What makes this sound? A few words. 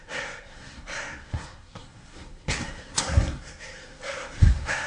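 breathing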